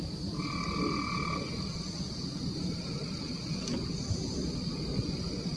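Outdoor night ambience: a steady high-pitched insect trill over a low rumble, with one even, frog-like call about half a second in that lasts about a second.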